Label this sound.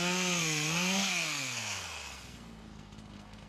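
chainsaw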